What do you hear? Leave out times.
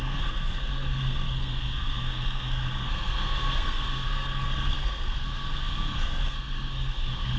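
Rally car engine running loud and steady under way, heard from on board with tyre and road noise.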